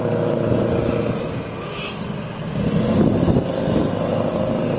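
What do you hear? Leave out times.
Two loaded Scania V8 trucks on open exhausts pulling away and accelerating past. The engine note drops and climbs again several times as they shift up through the gears.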